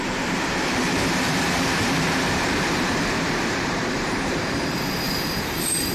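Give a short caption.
A passenger train running past and braking to a stop.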